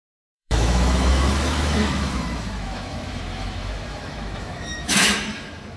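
Police van engine running as the van drives off, its low rumble fading away. A brief loud burst of noise about four and a half seconds in.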